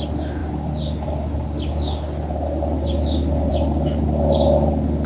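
Small birds chirping: short, high calls scattered a few times a second, over a steady low hum.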